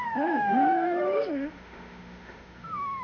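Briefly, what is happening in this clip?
A dog whining, in several drawn-out, wavering whines, some of them falling in pitch.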